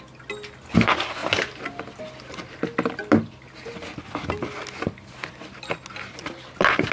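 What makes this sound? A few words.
cat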